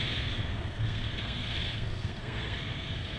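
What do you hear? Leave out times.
Snowboard sliding down a snow slope.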